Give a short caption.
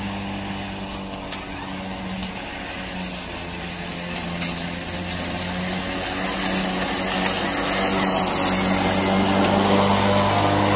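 Kobalt 40V brushless battery lawn mower running while cutting tall grass, its motor and blade giving a steady hum.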